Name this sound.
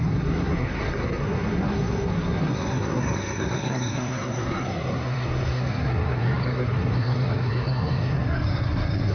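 freight train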